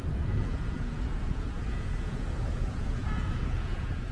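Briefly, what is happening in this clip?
City street traffic at an intersection: a steady low rumble of cars running and passing, with passersby talking in the background.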